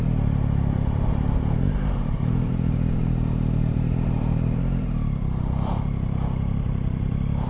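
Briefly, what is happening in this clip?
Yamaha Tracer 9 GT's three-cylinder engine.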